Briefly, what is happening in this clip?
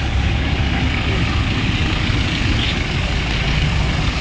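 Steady low rumble of idling truck engines in a stalled traffic queue.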